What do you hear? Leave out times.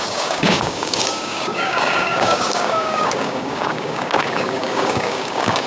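Footsteps crunching on gravelly dirt, with leafy cut branches rustling and scraping as they are dragged along the ground and dropped onto a pile. Scattered short crunches and snaps run through it.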